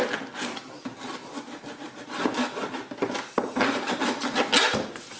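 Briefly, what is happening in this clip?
Hand file rasping back and forth over the freshly cut edge of a hole in a plastic bucket, smoothing it, in a series of scraping strokes.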